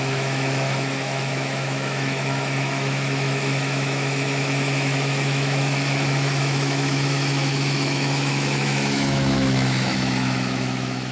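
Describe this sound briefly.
Single-engine Cessna's piston engine and propeller at takeoff power.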